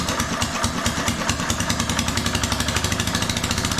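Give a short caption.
Small military-surplus Farymann diesel engine running.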